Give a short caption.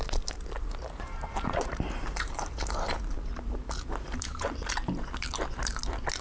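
Close-miked eating: a person biting into and chewing skewered meat-filled balls coated in chili sauce, with many irregular short, sharp mouth clicks and wet chewing sounds.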